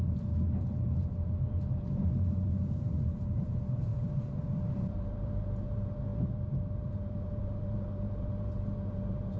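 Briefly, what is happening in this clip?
Passenger train running at a steady speed: a steady low rumble with a constant hum over it.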